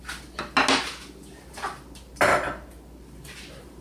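Kitchenware being handled: a few separate clinks and knocks of bowls and utensils, the loudest about a second in and another about two and a half seconds in.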